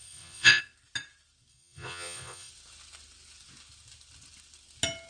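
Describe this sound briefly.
A metal serving spoon and a spatula clinking and scraping against a ceramic plate as potato hash is scooped onto it: a scattering of sharp clinks.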